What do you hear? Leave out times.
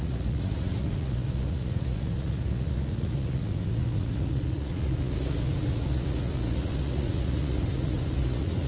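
Light amphibian aircraft's pylon-mounted engine and pusher propeller running at a steady, even drone as the plane speeds across the water.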